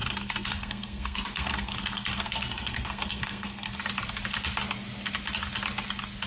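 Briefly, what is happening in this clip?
Typing on a Keychron K3 low-profile mechanical keyboard: a fast, steady run of key clicks with brief pauses.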